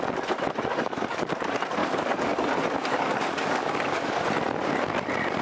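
Custom Coasters International wooden roller coaster train rattling and clattering loudly over its wooden track at speed, a dense stream of knocks. A thin, steady high whine joins near the end.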